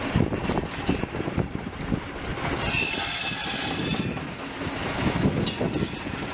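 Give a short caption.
Antique shingle mill's large circular saw cutting cedar shingles: the mill runs steadily.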